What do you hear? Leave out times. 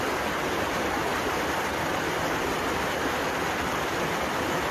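A small mountain stream rushing over rocks: a steady, even sound of water with no change.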